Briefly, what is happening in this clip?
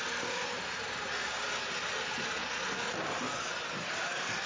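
Robotic Red Cat radio-control car's motor and drivetrain running steadily as it drives on carpet.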